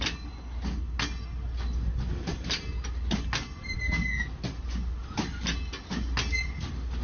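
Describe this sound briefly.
Class S14 diesel multiple unit rolling past, its wheels clacking over the rail joints with a few short squeals.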